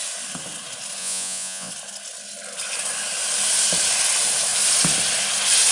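Hot sugar syrup sizzling and bubbling in a metal pot as orange juice is poured in and stirred, with a few light knocks of the stirring spoon against the pot. The sizzle grows louder about three seconds in.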